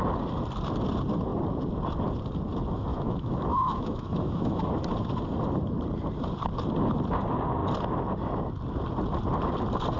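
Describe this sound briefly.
Wind buffeting the camera microphone on a fast mountain-bike descent, over the steady noise of tyres rolling on loose gravel and stones. Frequent short rattles and knocks from the bike.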